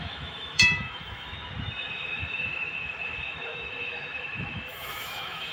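Refrigerant gas rushing from the gas cylinder through the charging hose into the air conditioner, the cylinder valve opened quite fast: a sharp click about a second in, then a steady high whistle over hiss, turning to a brighter hiss near the end.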